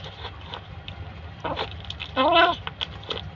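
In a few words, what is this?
kitten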